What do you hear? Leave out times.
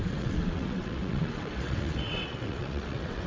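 Steady low rumble of road traffic and vehicle noise while moving along a city street.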